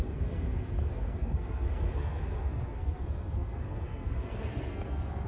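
115-series electric multiple unit pulling away and receding down the line, a steady low rumble of its wheels and motors.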